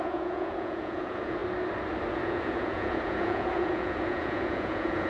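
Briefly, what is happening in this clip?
Jubilee line tube train (1996 Stock) running through the tunnel, heard from inside the carriage.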